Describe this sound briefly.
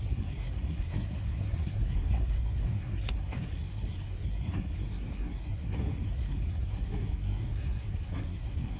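Steady low road and tyre rumble heard from inside a car driving on a wet freeway in heavy rain, with raindrops striking the windshield in irregular light ticks.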